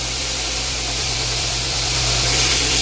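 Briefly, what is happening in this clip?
Homemade belt grinder running with a steady motor hum while a steel piece is pressed against the abrasive belt in several passes. Each contact adds a louder grinding hiss.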